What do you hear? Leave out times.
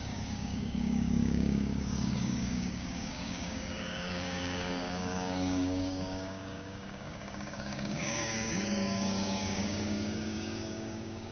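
A column of small two-stroke moped engines buzzing past one after another, each swelling and fading as it goes by, often several heard at once.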